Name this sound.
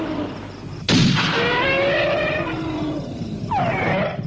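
elephant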